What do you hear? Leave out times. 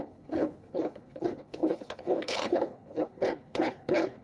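A hex key turning a bolt to fasten an aluminium vise fixture to a CNC machine's spoilboard.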